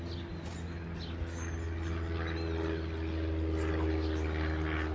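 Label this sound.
engine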